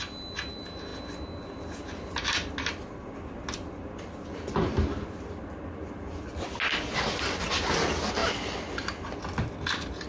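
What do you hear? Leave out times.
Repair work on an electric scooter's rear hub motor.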